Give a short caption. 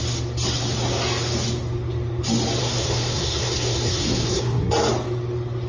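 Hose-fed undercoating spray gun hissing in repeated bursts as it sprays Krown rust-inhibitor oil onto a truck's underside, the trigger squeezed and released with short pauses between.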